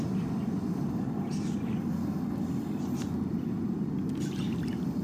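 A hand sloshing in a bucket of water, with a few small splashes, over a loud, steady low rumble.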